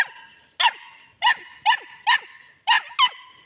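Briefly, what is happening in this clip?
Puppy yapping in play.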